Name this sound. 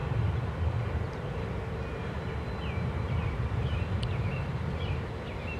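jet aircraft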